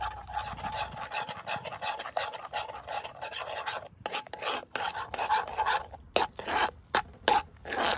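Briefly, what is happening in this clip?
Metal spoon stirring and scraping melted butter around a steel pan on a portable gas stove.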